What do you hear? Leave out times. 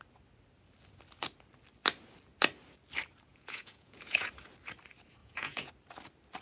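Slime being taken out of its plastic tub and handled.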